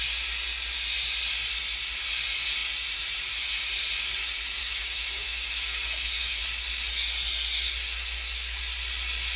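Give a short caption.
Smith Little Torch with a rosebud tip burning steadily, a constant flame hiss that wavers slightly as the flame is moved, over a steady low hum, while it anneals a ring blank.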